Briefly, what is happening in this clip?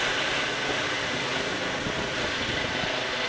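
A rescue helicopter climbing away overhead just after lift-off: a loud, steady turbine and rotor noise that slowly fades.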